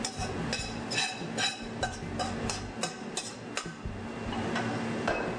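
A spatula scrapes and taps against a frying pan as stir-fried flat rice noodles are tipped out onto a plate, giving a quick run of sharp clinks for about four seconds. A single knock follows near the end as the pan is set back down on the stove.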